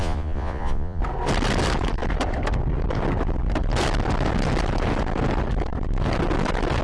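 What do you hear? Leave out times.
Loud, continuous rush of wind and blowing snow buffeting a dash camera's microphone.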